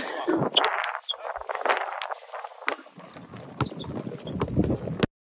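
Basketballs bouncing on an outdoor court: scattered, uneven knocks over a steady background noise. The sound cuts off suddenly about five seconds in.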